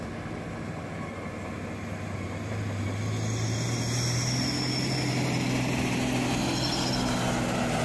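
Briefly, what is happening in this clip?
Shantui SD16L crawler bulldozer's diesel engine working under load as the machine drives during a ground test after a transmission replacement.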